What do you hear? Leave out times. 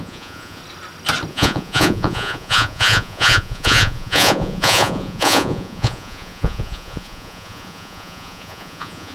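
Hammer blows on wood.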